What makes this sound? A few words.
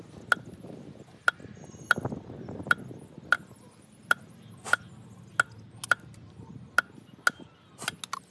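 hammer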